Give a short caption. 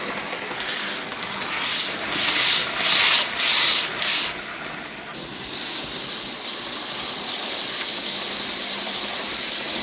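Hornby OO gauge class 390 Pendolino model train running on the track: a steady whir of its motor and wheels.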